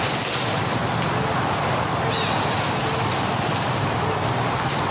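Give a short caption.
Forest insects droning steadily on one high pitch over a soft outdoor hiss.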